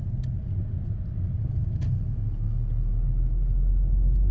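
Mazda MX-5 Miata's four-cylinder engine and road rumble heard from the open cockpit while driving, with wind on the top-down car, growing gradually louder. Two light clicks come about half a second and two seconds in.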